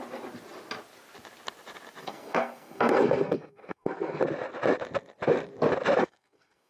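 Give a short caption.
Close-up handling noise: irregular rubbing and scraping with a few sharp knocks, from hands and body moving against a wooden sink cabinet and setting things down.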